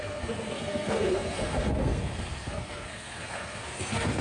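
Freight train of black ethanol tank cars rolling past close by, with the steel wheels clattering on the rails. The clatter swells twice, about a second in and again near the end, as trucks pass.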